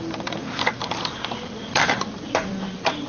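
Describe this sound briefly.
Hand screwdriver driving screws into a plastic RC toy car, with irregular light ticks and clicks. A few sharper knocks come through.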